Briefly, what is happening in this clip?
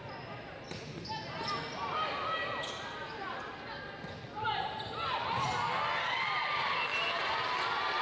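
Indoor volleyball rally in a large gym: sharp smacks of the ball being hit and landing, with players calling out.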